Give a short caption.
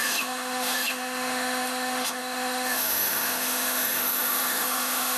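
Bandsaw running with a steady hum while its blade cuts curved shapes in hardwood boards; the cutting noise comes and goes, with short ticks and knocks as the wood is pushed and turned against the blade.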